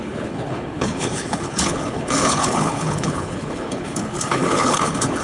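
Stainless steel sheet-metal firebox panels and a copper boiler handled and fitted together by hand: light metal scraping and small clinks, in two spells about two seconds and four and a half seconds in.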